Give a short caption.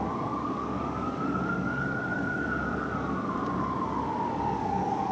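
A fire engine's siren sounding a slow wail at a distance, over a steady low rumble of city traffic.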